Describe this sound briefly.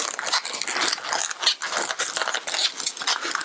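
Latex 260 modelling balloons rubbing and squeaking against each other as they are squeezed and twisted together, a dense run of short scratchy strokes.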